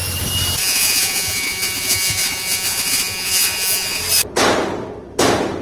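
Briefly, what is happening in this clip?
Angle grinder running against the steel wall of a dumpster, a high steady whine over a low engine hum.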